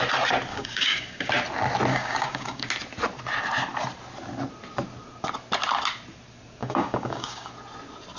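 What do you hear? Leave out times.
Hands unpacking a small cardboard box.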